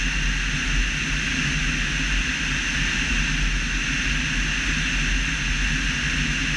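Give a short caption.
Steady, loud rush of airflow over a tail-mounted camera and the airframe of an Evektor EV-97 Eurostar microlight gliding at about 50 mph with its engine stopped, a low rumble underneath and a high hiss on top.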